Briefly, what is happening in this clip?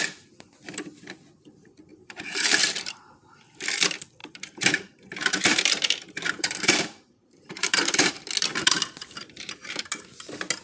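Small hard-plastic toy wheelie bins being handled and knocked together, clattering and rattling in irregular bursts.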